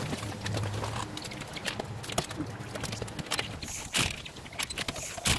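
Hands handling pieces of EVA foam on a cutting mat over newspaper: scattered rustling and light knocks, with two sharp knocks about four and five and a half seconds in.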